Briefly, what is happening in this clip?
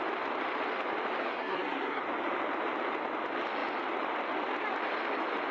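Heavy rain pelting the plastic rain cover of a moving motorcycle, mixed with road and wind noise: a loud, steady, dense hiss.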